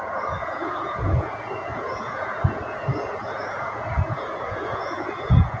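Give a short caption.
Salted, sliced bitter gourd being squeezed and rubbed by hand in a bowl to press out its bitter water. Soft, irregular low thumps of handling run over a steady background hiss.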